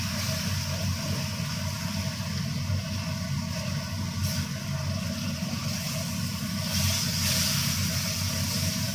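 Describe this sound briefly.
Duck pieces and spice paste sizzling as they are stir-fried in a wok, the hiss swelling now and then as the food is turned, over a steady low hum.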